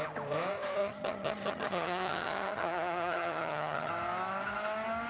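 A car engine revving hard and then held at high revs, its pitch wavering, with tyres squealing on the concrete.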